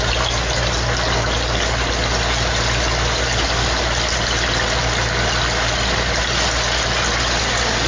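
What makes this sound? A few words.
frying oil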